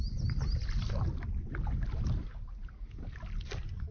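Kayak paddle strokes: the blade dipping into calm water with splashes and drips running off it, over a low rumble that fades about halfway.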